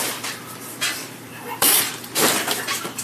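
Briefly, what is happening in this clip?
Two basketball shots striking the metal rims and chain nets of a double-hoop basketball game.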